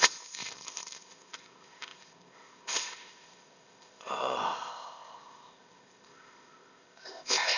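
A two-liter soda-bottle water rocket, pumped to 35 PSI, blasts off its cork launcher: a sudden loud pop with a rush of spraying water and air that fades within about a second. A sharp click follows about two and a half seconds in, then a voice calls out with a long cry falling in pitch.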